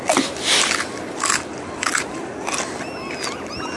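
A man chewing a raw carrot close to the microphone: about six crisp crunches spaced roughly half a second to a second apart.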